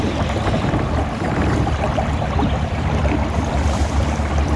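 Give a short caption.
Minn Kota electric trolling motor on a fishing kayak running with a steady low hum, with water rushing and splashing along the hull as the boat moves.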